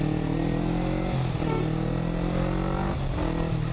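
Kawasaki Ninja 250 parallel-twin engine pulling under way, its pitch climbing gently with two short breaks, about a second and a half and three seconds in, over steady wind rush on the helmet-mounted microphone.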